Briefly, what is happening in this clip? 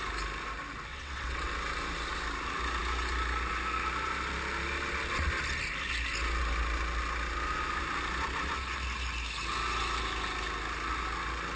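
Go-kart engine running under the driver.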